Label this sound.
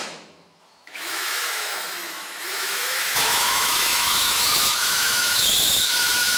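hole saw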